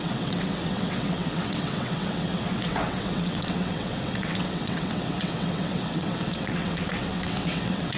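Kitten eating wet cat food from a bowl: soft, wet chewing and squishing with scattered small clicks, a sharper click near the end, over a steady low hum.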